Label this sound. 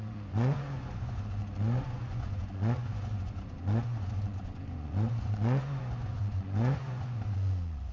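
car engine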